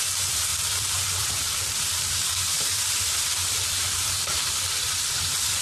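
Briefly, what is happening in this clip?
Prawns, onion and sambal paste sizzling in hot oil in a wok, stirred with a wooden spatula that scrapes and knocks against the pan.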